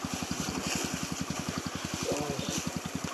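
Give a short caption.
Yamaha XTZ125's single-cylinder four-stroke engine running at low, steady revs, its exhaust beats evenly spaced.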